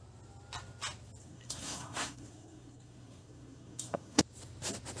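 Nylon monofilament fishing netting being pulled and cut by hand, strand by strand: a string of sharp snips and snaps with rustling of the net between them, the loudest snap about four seconds in.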